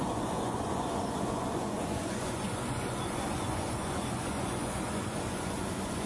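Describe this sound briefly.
Cabin noise inside a single-engine high-wing light aircraft landing: the engine and propeller drone steadily under a constant rush of air through the flare and rollout.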